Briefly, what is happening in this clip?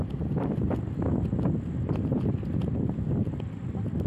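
Heavy construction machinery, most likely the crawler crane's diesel engine, running as a steady low rumble mixed with wind buffeting on the microphone.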